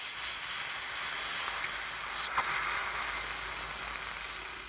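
A freshly melted gold-and-silver alloy bead on a steel spoon quenched in a bowl of water, hissing loudly as the water flashes to steam around the hot metal, with one sharp crackle midway. The hiss fades away near the end as the bead cools.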